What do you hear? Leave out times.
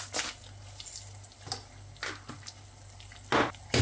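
Sounds of an egg frying in butter in a small non-stick pan.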